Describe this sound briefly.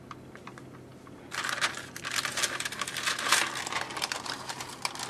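Aluminium foil crinkling and rustling in two long stretches as it is wiped with a paper towel and peeled off an enamel container.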